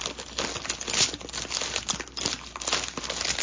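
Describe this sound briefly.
Small plastic bags of diamond painting drills crinkling and rustling unevenly as they are handled and rummaged through by hand.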